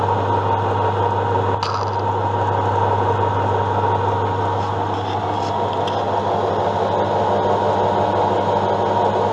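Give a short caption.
Hafco AL-336 centre lathe running with its geared headstock, gearbox and apron turning over: a steady mechanical hum with a constant gear tone, the machine being run so the freshly changed gearbox oil circulates and its levels can be checked.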